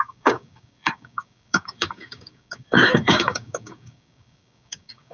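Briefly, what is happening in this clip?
Items being handled: scattered light clicks and taps.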